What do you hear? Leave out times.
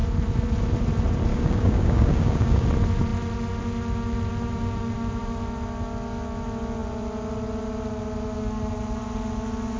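Small camera drone's electric motors and propellers humming at a steady, slightly drifting pitch.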